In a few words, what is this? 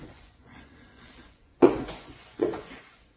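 footsteps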